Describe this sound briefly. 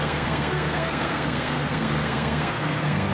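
Motorboat engine running steadily under way, with a continuous rushing hiss of wind and water.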